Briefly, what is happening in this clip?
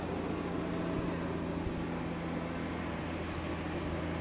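Diesel engine of a parked Foton vacuum tanker truck idling, a steady low drone throughout.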